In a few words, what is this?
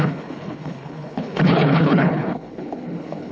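soundtrack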